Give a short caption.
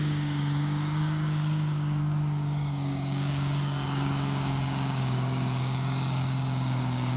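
A modified pulling tractor's turbocharged diesel engine runs flat out under full load, dragging a weight-transfer sled.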